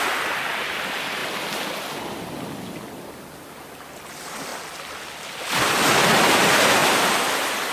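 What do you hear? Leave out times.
Ocean surf.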